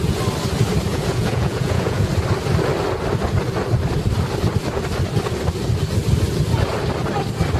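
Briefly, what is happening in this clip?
Steady rumble of a moving car's road and engine noise, mixed with wind noise on the microphone.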